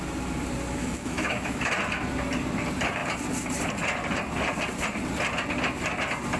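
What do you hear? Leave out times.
Hydraulic excavator running under load, its engine humming steadily.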